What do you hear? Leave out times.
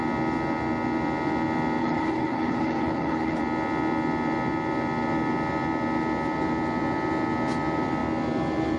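Steady jet engine drone heard inside the cabin of an Airbus A320-232 from its IAE V2500 turbofan: an even rush with several steady tones on top.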